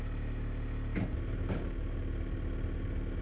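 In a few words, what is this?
furnace blower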